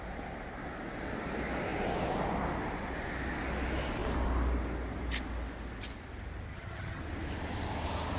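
Street traffic with cars passing: the road noise swells to a peak about halfway, fades, and builds again near the end. Two sharp clicks come just after the middle.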